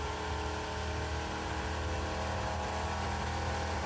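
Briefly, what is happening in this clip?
Gasoline pickup truck engine running hard under heavy load as it drags a truck-pulling sled.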